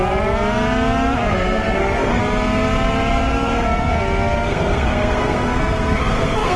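Derbi two-stroke engine with an Italkit 80cc kit pulling hard at full throttle, its note rising and then dropping sharply at gear changes about one and about three and a half seconds in, then climbing again. Heavy wind rumble lies under it.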